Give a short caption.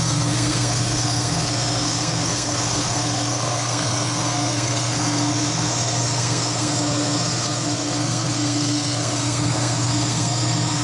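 Machinery of a twin-screw puffed-snack extrusion line running steadily.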